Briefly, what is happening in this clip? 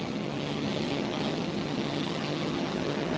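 Steady wash of ocean surf, with wind on the microphone.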